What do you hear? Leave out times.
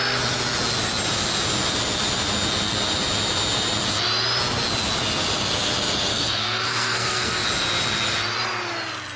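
Angle grinder with a flap disc sanding down plug welds on a metal bar: a steady high whine over grinding noise, its pitch shifting a few times as the load changes.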